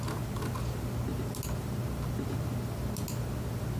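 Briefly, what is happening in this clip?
A few scattered clicks from a computer keyboard and mouse, some in quick pairs, over a steady low hum.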